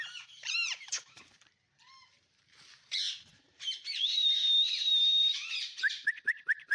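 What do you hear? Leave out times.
Rose-ringed parakeets (Indian ringnecks) calling: repeated harsh, high screeches and chattering with sharp clicks, broken by a few short rising whistles.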